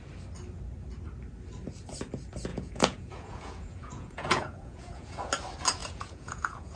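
Light clicks and knocks of hard plastic vacuum cupping cups being handled and taken from their case, a few scattered taps with the sharpest about three seconds in.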